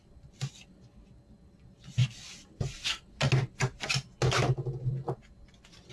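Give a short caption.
Adhesive tape pulled off its roll and pressed down along the edge of cardstock, a run of irregular crackles, clicks and rustles.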